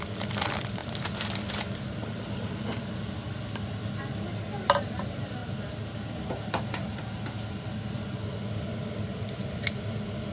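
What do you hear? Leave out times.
Raw eggs being cracked into a ceramic bowl: sharp clicks and knocks of shell on the bowl rim and handling of the bowl.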